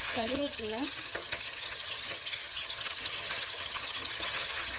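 Garlic, ginger, green chillies and curry leaves sizzling in hot oil in a kadai: a steady frying hiss with a few sharp crackles.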